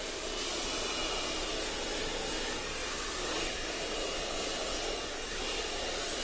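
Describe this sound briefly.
Handheld hair dryer blowing steadily while drying a section of hair over a round brush: a constant rush of air with a faint high steady whine from its motor.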